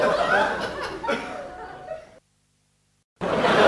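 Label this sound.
laughter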